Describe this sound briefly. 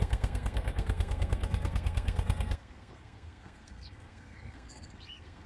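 Heavy vehicle engine sounds: an engine running.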